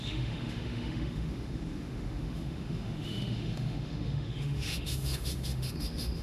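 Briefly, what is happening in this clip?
Outdoor ambience.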